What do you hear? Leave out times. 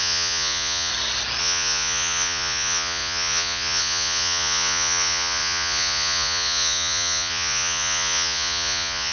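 Angle grinder with a wire wheel brushing a freshly welded steel flange. Its high whine rises and dips as the wheel is pressed on and eased off. It runs in three spells, spinning down between them, with one sharp knock in the longer pause.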